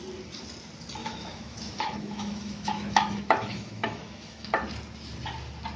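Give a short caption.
Wooden spatula stirring and mashing boiled potato into fried onion masala in a non-stick frying pan, with irregular scrapes and knocks of the spatula on the pan over light sizzling.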